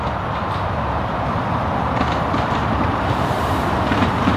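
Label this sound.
steam locomotive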